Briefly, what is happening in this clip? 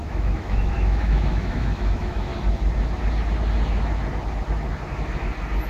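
Wind buffeting the microphone in a thunderstorm.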